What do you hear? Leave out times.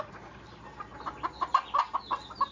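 A flock of chickens clucking and squawking.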